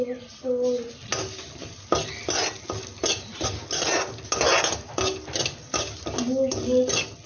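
Dalia (broken wheat) roasting in hot ghee in a kadai. A steel spoon stirs and scrapes the pan in quick repeated strokes over a light sizzle.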